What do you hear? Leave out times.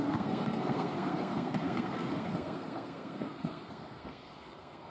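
WD Austerity 2-8-0 steam locomotive No. 90733 with its train running past close by. The noise builds to its loudest as the engine passes.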